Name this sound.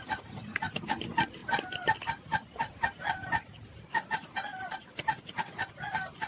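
animal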